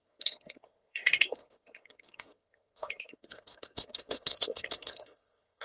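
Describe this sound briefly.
Screwdriver driving the mounting screws of a double-pole wall switch into its box. It gives a few scattered clicks.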